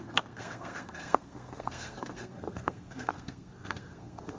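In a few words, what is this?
chains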